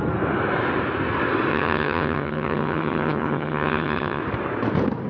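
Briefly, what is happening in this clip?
Aerial fireworks shells bursting in quick succession, a dense run of pops, booms and crackle.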